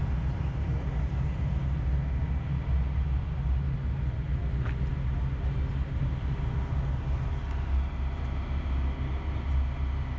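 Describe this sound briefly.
A steady low rumble with no sudden events, carrying a faint high steady tone.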